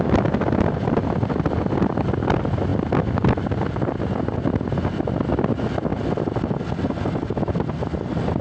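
Wind rushing over the microphone of a moving rider, with the rumble of the ride and the road underneath, steady throughout.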